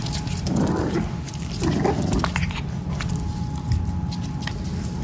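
French bulldog puppies play-fighting, with two short rough vocal noises about a half and one and a half seconds in, and light scuffling and clicking.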